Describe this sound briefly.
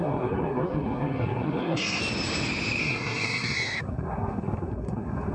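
A-10 Thunderbolt II jets' General Electric TF34 turbofan engines: a steady jet rumble.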